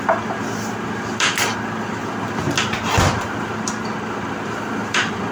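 Paring knife knocking on a plastic cutting board as okra is sliced into pieces: about seven sharp, irregularly spaced taps, the loudest a little after halfway.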